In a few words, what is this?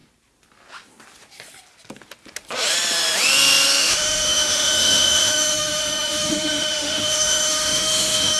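drill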